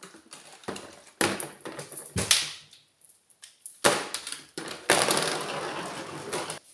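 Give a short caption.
Plastic cleaning-product bottles and plastic storage bins being handled and set down: irregular knocks, clunks and scrapes.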